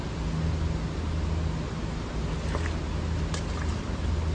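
Steady outdoor noise of water and wind with a low steady hum underneath, while a cast net is drawn back through a shallow stream; a couple of faint short clicks or splashes come near the middle.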